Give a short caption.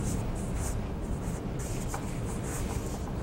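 Bristle paintbrush stroking oil paint onto a stretched canvas: a run of short, soft, irregular brushing swishes.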